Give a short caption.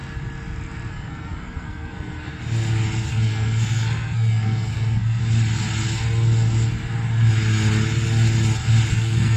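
Claas self-propelled forage harvester picking up and chopping a grass swath.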